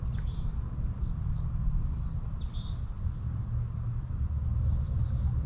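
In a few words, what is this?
birds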